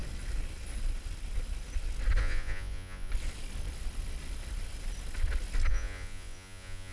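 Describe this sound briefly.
Mountain bike riding fast down a rough dirt singletrail: a constant low rumble of wind and vibration, with irregular clattering and knocks from the bike over roots and stones.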